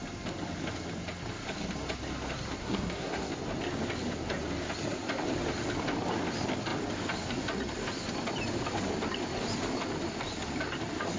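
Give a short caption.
A two-foot gauge Ng15 steam locomotive running with its train: a steady hiss of steam over the clickety-clack of wheels on rail joints.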